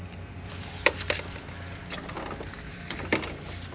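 Two sharp knocks, about a second in and a little past three seconds in, with a few lighter taps, as a cast metal riser roof flashing is handled and pressed into place on asphalt shingles. A steady low hum runs underneath.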